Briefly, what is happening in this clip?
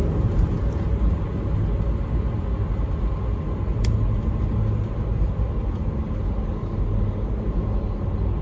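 Steady low rumble of tyre and engine noise inside a car's cabin as it cruises along a highway.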